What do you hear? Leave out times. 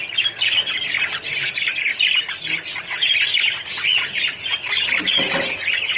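A flock of budgerigars chattering, with many short high chirps overlapping without a break.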